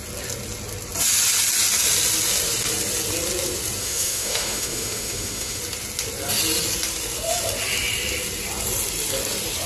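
Chilli chutney poured into a hot frying pan of eggs and onion in oil. It sets off a sudden loud sizzle about a second in, which slowly dies down, with a few light clicks.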